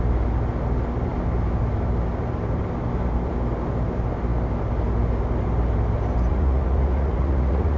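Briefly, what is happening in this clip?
Steady room noise: a constant low rumble with a faint hum and no distinct events.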